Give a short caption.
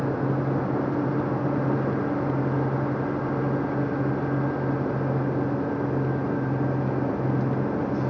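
The diesel engine of a 2014 DAF LF55 truck running steadily at low road speed, heard from inside the cab along with road noise.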